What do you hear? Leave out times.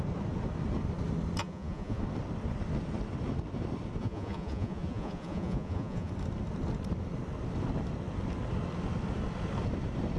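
Motorcycle engine running.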